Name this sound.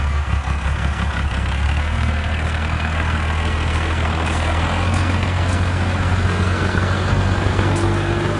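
diesel engine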